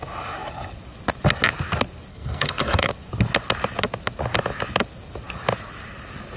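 Fingernails scratching and tapping on a hard surface close to the microphone: irregular clusters of sharp scratches and clicks, made as the sound of something scratching to get into the cabin.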